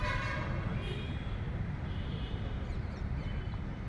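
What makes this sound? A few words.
vehicle horn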